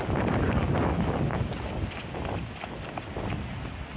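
Sneakered footsteps running on a hard court with a soccer ball being tapped and kicked: a string of quick knocks, busiest in the first second or two and thinning out after.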